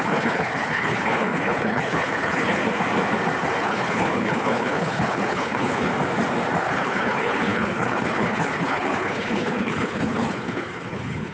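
KRL electric commuter train running past at close range, its wheels clicking over the rail joints in a steady, loud rush. The noise eases off near the end as the last cars go by.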